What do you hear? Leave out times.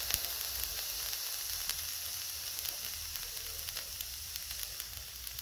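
A hot blade sizzling as it sinks through a tomato.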